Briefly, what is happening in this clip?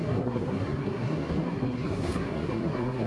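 Motorbike engine running steadily while it is ridden along a road, under a low rushing noise of air and tyres.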